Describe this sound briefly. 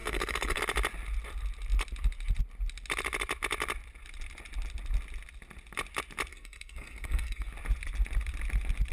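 Paintball marker firing rapid strings of shots.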